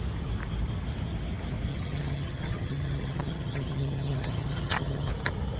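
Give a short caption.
Night insects chirring steadily in a high, wavering band, over a continuous low rumble, with scattered faint clicks.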